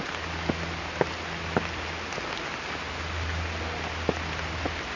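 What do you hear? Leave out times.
Steady rain falling.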